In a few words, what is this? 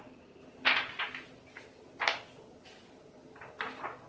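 paper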